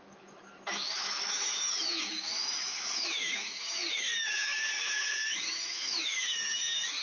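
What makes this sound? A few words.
power tools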